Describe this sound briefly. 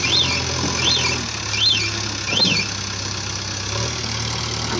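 JCB 3DX backhoe loader's diesel engine running under changing load as the front bucket pushes soil, its note stepping up and down, with occasional knocks.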